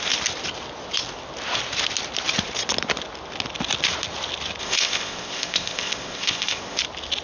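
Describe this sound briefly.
Rustling and crinkling with scattered sharp clicks and two brief spells of metallic jingling: objects being handled close by.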